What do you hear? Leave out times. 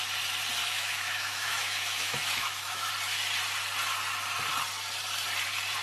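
Diced chicken sizzling steadily as it fries in a nonstick pan, stirred with a plastic spatula that gives a few light scrapes and taps against the pan.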